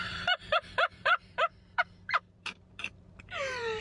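A woman laughing in short, evenly spaced pulses, about four a second, then a longer falling vocal sound like a sigh near the end.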